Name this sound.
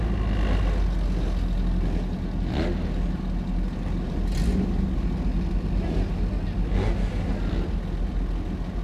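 car engine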